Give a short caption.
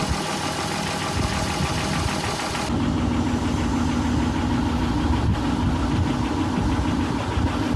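Volkswagen 2.8 VR6 engine idling with a steady knocking sound, which the owner takes for the failing, leaking water pump.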